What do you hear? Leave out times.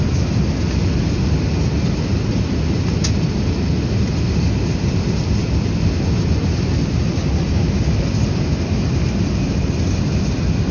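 Steady low rumble of an Airbus A380 in flight, engine and airflow noise heard inside the passenger cabin, with a few brief clicks.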